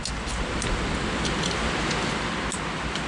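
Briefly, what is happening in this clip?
Irregular sharp clicks and light rattles of plastic wiring-harness plugs being handled and pushed onto their fittings on a diesel engine, over a steady background hiss.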